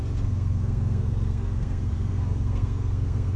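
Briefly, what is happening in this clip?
Semi truck's diesel engine idling steadily, heard from inside the cab as a low, even hum. A few light clicks of a plastic fork in a foam takeout box.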